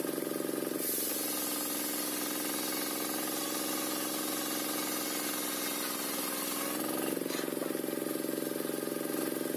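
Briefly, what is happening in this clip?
Engine-driven circular sawmill (serkel) ripping waru wood.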